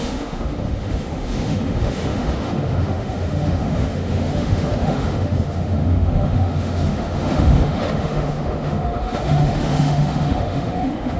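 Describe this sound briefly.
Outboard engines of center-console boats running at speed, a steady low drone, with the rush and splash of their hulls through choppy water.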